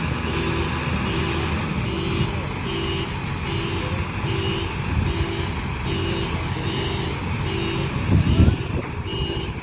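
A vehicle warning beeper repeating evenly at about two beeps a second over the low rumble of an idling Chevrolet Express minibus, with a brief louder low rumble about eight and a half seconds in.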